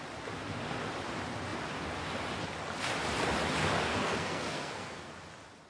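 Ocean surf washing on a shore. The wash swells to its loudest about two and a half to three and a half seconds in, then fades out.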